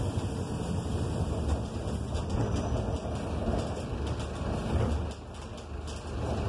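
City bus running along a street, heard from inside the cabin near the driver: steady engine drone and road noise.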